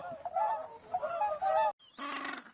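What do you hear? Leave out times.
A quick run of short, high chattering calls.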